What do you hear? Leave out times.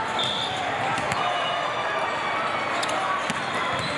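Big-hall ambience of many volleyball courts in play: a steady babble of many voices with frequent sharp smacks and bounces of volleyballs from around the hall, and a few short high squeaks.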